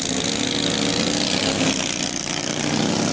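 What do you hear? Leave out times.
Racing lawn mower engines running at full throttle as two mowers race down the track.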